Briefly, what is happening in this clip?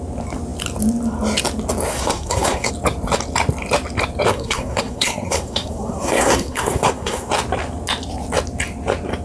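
A person chewing and crunching mouthfuls of seasoned vegetable namul and kimchi close to a clip-on microphone.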